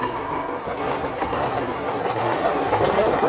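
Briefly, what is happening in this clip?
Yoro Railway three-car electric train passing, with its wheels clicking over rail joints.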